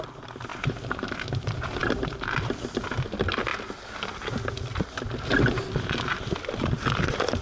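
Footsteps on the towpath inside a long brick canal tunnel: a string of irregular knocks and scuffs, with one sharp click near the end.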